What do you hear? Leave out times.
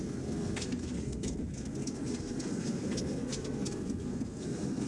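Police cruiser driving at highway speed, about 60 mph.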